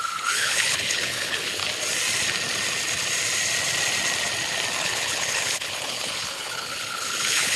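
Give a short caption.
Segway X260 electric dirt bike being ridden: its electric motor whines, the pitch rising and falling with speed, over heavy wind rush on the microphone.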